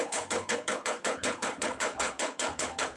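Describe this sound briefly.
Small hammer tapping rapidly on a dado-cut fire brick, knocking off the brittle leftover material that the wet saw cut did not remove.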